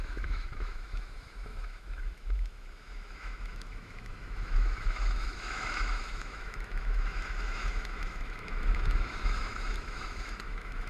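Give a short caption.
Skis scraping and hissing over packed snow on a downhill run, swelling and fading as the skier turns, with a steady low rumble of wind buffeting the microphone.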